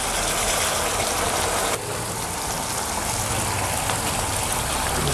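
Red gravy poured into a hot pan of ghee and spices, sizzling hard as it hits the hot fat. The hiss changes abruptly about one and a half seconds in and carries on as a steady sizzle.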